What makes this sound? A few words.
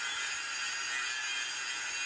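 angle grinder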